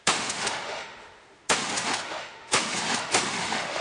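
Four shotgun shots at clay targets over about three seconds, the last two closer together, each trailing off in echo.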